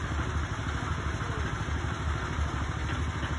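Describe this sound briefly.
Small gasoline engine of a tow-behind concrete mixer running steadily, with a low, even rumble.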